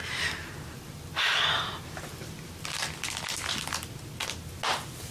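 Plastic bags crinkling and crackling as they are handled, in several short bursts, with one sharp click near the end.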